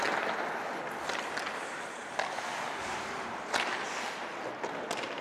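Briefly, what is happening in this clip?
Ice hockey skates scraping across the ice in a steady hiss, with sharp clacks of sticks hitting and passing the puck several times.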